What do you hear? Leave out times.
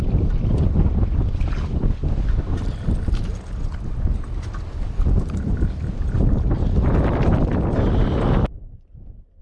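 Wind buffeting the microphone at sea, a loud, rough low rumble.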